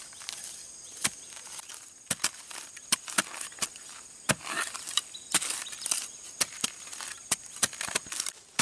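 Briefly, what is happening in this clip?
Metal hand tools chopping and scraping into grassy soil in quick, irregular strikes as a patch of ground is dug up and loosened. A steady high insect buzz runs behind.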